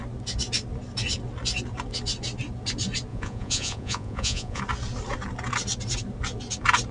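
Felt-tip marker writing on a paper pad: faint, quick scratchy strokes, coming a little thicker in the second half.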